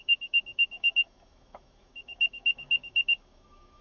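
Apple AirTag playing its find-my sound from its built-in speaker: rapid high chirping beeps, about eight a second, in two runs of just over a second each with a pause of about a second between. Pretty loud.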